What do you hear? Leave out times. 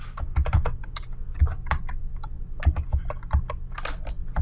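Typing on a computer keyboard: keystrokes in irregular short runs, with a couple of louder clicks, over a low steady hum.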